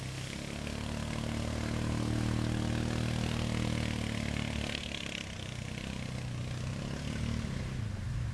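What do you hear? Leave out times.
ATV engine running as it ploughs through a flooded creek, with water splashing and spraying.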